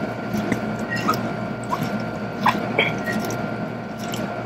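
Bare hands tossing diced cucumber, mango, tomato and pineapple in a glass bowl, giving faint wet squishes and a few soft clicks.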